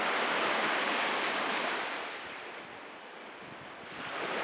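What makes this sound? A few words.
waves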